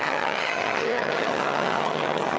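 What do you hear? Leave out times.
Crowd of spectators shouting and cheering, many voices overlapping into a steady loud din.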